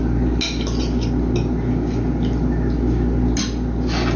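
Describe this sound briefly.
Forks and spoons clinking and scraping on plates as people eat, in scattered short clicks over a steady low hum.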